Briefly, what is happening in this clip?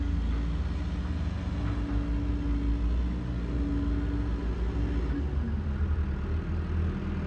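Caterpillar backhoe loader's diesel engine running close by.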